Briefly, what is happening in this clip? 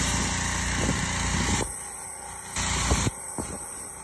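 An engine running steadily at a constant speed, with water spraying from a wand onto the clay.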